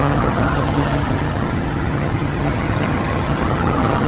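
City street traffic noise, cars passing on the road, picked up by a Samsung Galaxy Note 10+ 5G's microphone while it films.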